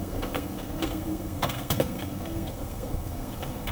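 Typing on a computer keyboard: separate key clicks at an uneven pace, with short pauses between bursts.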